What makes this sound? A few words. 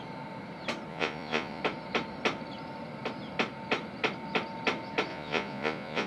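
power plant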